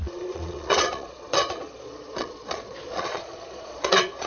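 Steel lid and ladle clinking against a steel cooking pot: about five sharp metallic clinks, each ringing briefly.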